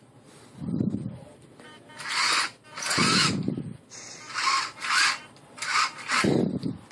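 Rover 5 tracked robot's small DC gear motors whirring in short bursts of about half a second, several times over, as the tracks are driven in brief jogs on carpet.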